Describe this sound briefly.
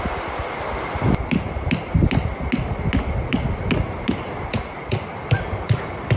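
A rock knocking a tent stake into hard ground.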